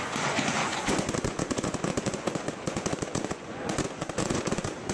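Fireworks display crackling: a dense, rapid run of many small sharp pops and cracks, which thickens about a second in.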